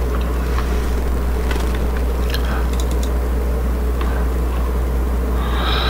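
Scattered light clicks and taps from a computer mouse and keyboard, over a steady low electrical hum.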